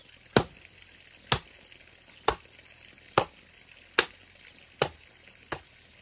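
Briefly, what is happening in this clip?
A hand tool chopping in steady strokes.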